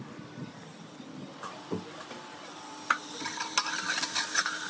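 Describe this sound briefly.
Sliced potatoes frying in a metal wok, sizzling, with a steel spatula scraping and clinking against the pan as they are stirred.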